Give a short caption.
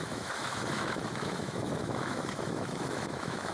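Wind rushing over the microphone together with the scrape of skis sliding on snow during a downhill run: a steady rushing noise that swells and eases unevenly.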